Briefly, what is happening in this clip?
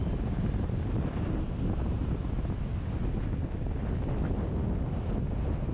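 Steady wind rush buffeting the microphone of a 4x4 driving slowly along beach sand, with surf breaking close alongside.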